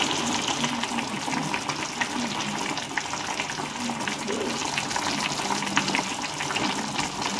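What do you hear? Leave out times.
Chicken and vegetable soup coming to the boil in a pan: a faint, steady crackle and popping of small bubbles in the broth.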